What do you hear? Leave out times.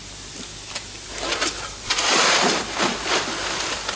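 Shovel scraping and scooping ice in a steel wheelbarrow, for icing crates of fresh cod.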